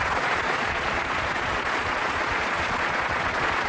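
Studio audience applauding, steady clapping.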